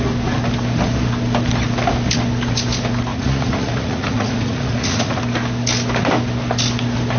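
Rain falling in a cloud forest, drops pattering and dripping irregularly on leaves, with a steady low hum underneath. A few very short, very high ticks stand out in the first half.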